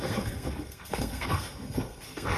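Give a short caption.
A dog vocalizing in a run of short, irregular sounds as it plays with a cat.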